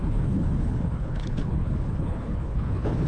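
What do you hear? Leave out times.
Steady low rumble of wind and road noise while riding an electric scooter.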